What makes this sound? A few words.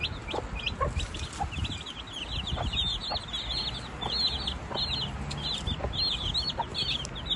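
chicken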